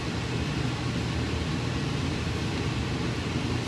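Steady low background hum of room noise with no distinct events, apart from a faint tick near the end.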